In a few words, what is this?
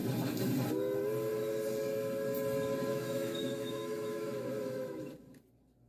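train whistle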